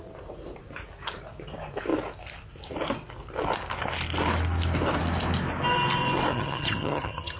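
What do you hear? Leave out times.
Close-up eating sounds of two people eating luchi and chicken curry by hand.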